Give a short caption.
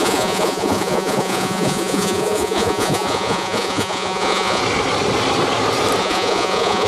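Diesel passenger train running by with its locomotives working and wheels on the rails.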